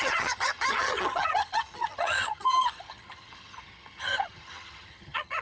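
Parrot calling and chattering in a high, bending voice, with a rapid string of short repeated notes near the end.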